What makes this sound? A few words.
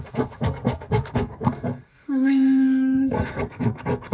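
scratch card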